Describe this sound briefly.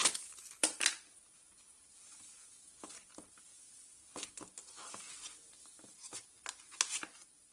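Hands pressing, poking and squeezing slime in a plastic tub.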